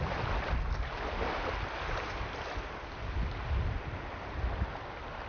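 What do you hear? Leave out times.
Small waves breaking and washing up a sandy beach in a steady surf hiss, with wind gusting on the microphone.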